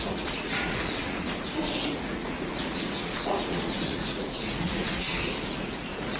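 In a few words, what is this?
chicken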